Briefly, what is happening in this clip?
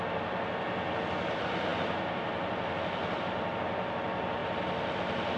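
EMD 567-engined diesel locomotives running steadily and loudly, a dense engine sound with a steady hum, as they work to restart a stalled train on a steep grade.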